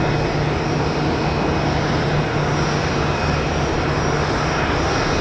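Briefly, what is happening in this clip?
Boeing 787-9's Rolls-Royce Trent 1000 turbofan engines running at low taxi thrust: a steady rumble with a faint high tone above it.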